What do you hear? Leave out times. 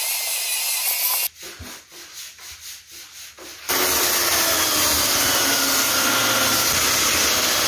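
Handheld electric belt sander running, its abrasive belt rubbing across a raintree wood slab in a steady sanding noise.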